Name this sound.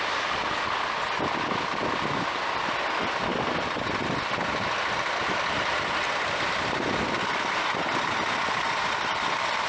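truck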